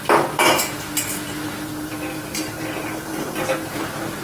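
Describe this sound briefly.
Kitchenware clatter.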